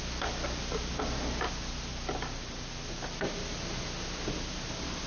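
A handful of light, scattered clicks and knocks, about five in the first three and a half seconds, as pieces of wood are handled and fitted against each other.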